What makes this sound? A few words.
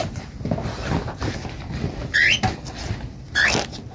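pet bird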